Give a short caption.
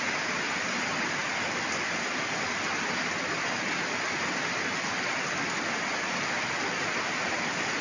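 Heavy tropical rain pouring down steadily: an even, unbroken hiss of water falling on plants, pots and paving.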